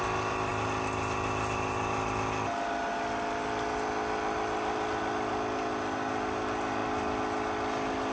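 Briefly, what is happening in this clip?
Pressure washer spraying a jet of water against a truck's chassis: a steady hiss over a continuous machine drone.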